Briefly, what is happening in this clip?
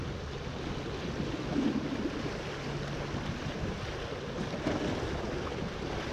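Sea waves surging and washing over breakwater rocks, a steady rush of surf with wind buffeting the microphone.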